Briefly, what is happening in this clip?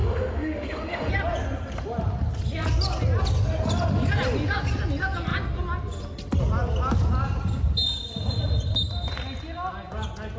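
Basketball game sounds in a large gym hall: a ball bouncing and players shouting on the court.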